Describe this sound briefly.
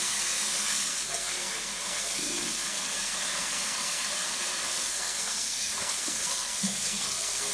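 Scalding hot water from a hand-held shower-head spray nozzle hissing steadily onto the stainless steel vat of an emptied commercial deep fryer, rinsing out fry debris.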